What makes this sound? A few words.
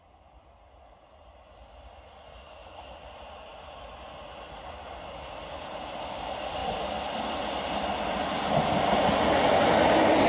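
train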